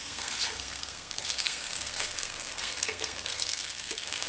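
Kuzhi paniyaram frying in oil in a nonstick paniyaram pan, with a steady sizzle, while a wooden spatula flips them over with light scrapes against the pan.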